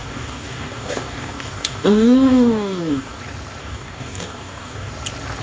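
A pot of cauliflower and ground-beef stew simmering steadily, with a few faint clicks. About two seconds in comes one long, rising-then-falling "mmm" of approval as the cook tastes the broth.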